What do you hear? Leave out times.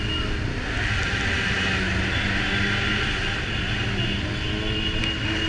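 Motorcycle engines running and revving, their pitch rising and falling several times as the bikes accelerate and ease off, over a steady low rumble.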